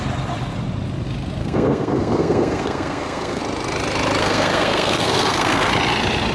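Rental go-kart engines running as karts drive past on the track. The sound gets louder from about three and a half to five and a half seconds in as karts pass close by.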